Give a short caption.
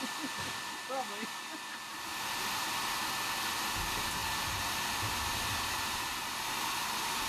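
Sandblast cabinet in use: a steady hiss of compressed-air blasting inside the cabinet.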